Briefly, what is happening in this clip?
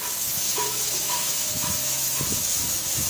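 Sliced onions sizzling in hot cooking oil in an aluminium pot while being browned, with a wooden spatula scraping and stirring them.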